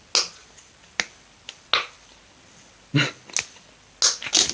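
Silicone push-pop fidget toy being pressed, its bubbles popping with sharp clicks: about eight pops at uneven intervals, coming faster in the second half.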